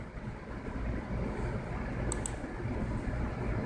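Steady low hum of room tone, with two quick clicks at the computer a little past halfway.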